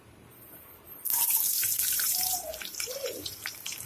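Chopped shallots dropped into hot oil with spluttering mustard seeds, setting off a loud sizzle about a second in that eases off toward the end.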